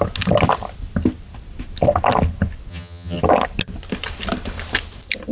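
Close-miked swallowing of a milky rice-oat misutgaru drink from a glass: a sip at the start, then three loud gulps about a second and a half apart.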